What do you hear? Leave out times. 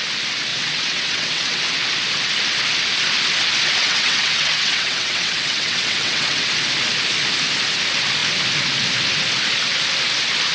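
A steady rain-like hiss with no beat or tune.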